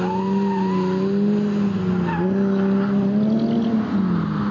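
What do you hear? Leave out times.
Ford Focus RS Mk1's turbocharged four-cylinder engine revving hard and lifting off again and again as the car is thrown through a tight coned course, with its tyres skidding and squealing.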